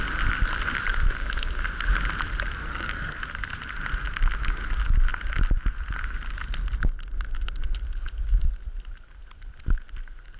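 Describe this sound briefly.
Wind buffeting the microphone and skis scraping and chattering over snow during a fast downhill run.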